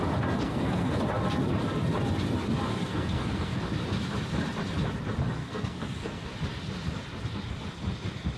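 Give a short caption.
Heritage railway coaches rolling past, their wheels clicking over the rail joints. The rumble fades steadily as the train draws away.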